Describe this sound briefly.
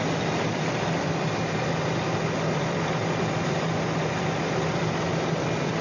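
Cummins ISX 14.9-litre six-cylinder diesel engine of a 2005 International 9400i semi truck idling steadily, a constant low hum with no revving.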